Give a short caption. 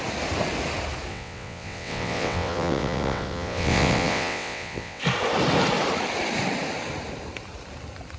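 Small waves breaking and washing up a sandy shore.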